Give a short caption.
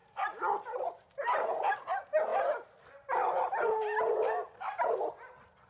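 A pack of hounds baying and barking over one another without a break, a mix of long drawn-out bawls and short chop barks: the baying of dogs that have treed their quarry.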